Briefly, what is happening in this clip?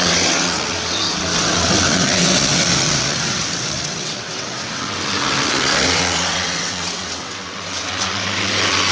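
Motor vehicles passing on a road.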